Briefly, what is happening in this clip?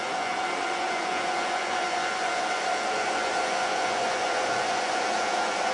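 Keisei Main Line trains at a level crossing.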